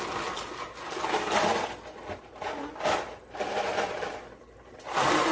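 Dry rigatoni rattling out of a cardboard box into a pan of boiling water: a dense rush of clattering pasta at first, then several shorter bursts with a pause before a last strong one near the end.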